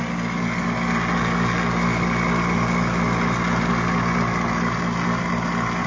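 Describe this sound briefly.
Dri-Eaz LGR Revolution dehumidifier running with a steady mechanical hum, while it shows an ER6 'contact service center' fault.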